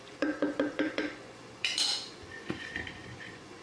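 Wooden spoon stirring tortellini soup in a ceramic crock pot, knocking against the stoneware insert about five times in quick succession with a short ringing tone. A single sharper clink follows about two seconds in.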